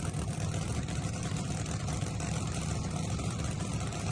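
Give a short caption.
Pro Boost drag car engines running steadily at the starting line, a loud, even drone weighted low.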